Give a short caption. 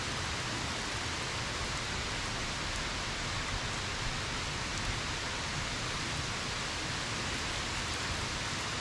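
Steady rain falling, a dense, even hiss with no lulls.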